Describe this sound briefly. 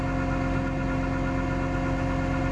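Vehicle engine running steadily at a held speed.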